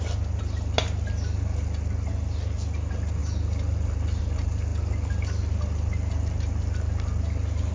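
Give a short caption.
Wooden spatula stirring and scraping a fish head through wet chilli-shallot paste in a metal wok, with a few sharp taps of the spatula against the pan, over a steady low hum.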